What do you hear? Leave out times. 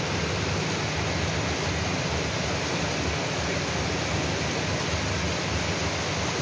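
Heavy rain pouring down, a steady, even hiss without breaks.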